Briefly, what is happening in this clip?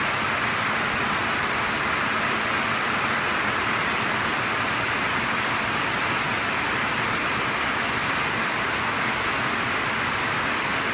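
Heavy spring downpour heard from under a metal carport: rain pelting the carport roof and the ground around it in a steady, even hiss that does not let up.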